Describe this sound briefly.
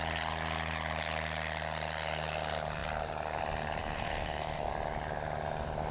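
Propeller-driven light aircraft's piston engine running at a steady pitch.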